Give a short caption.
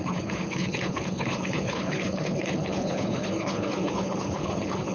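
Trigger-pump spray bottle worked over and over.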